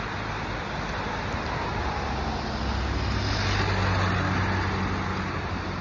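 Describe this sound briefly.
Road traffic.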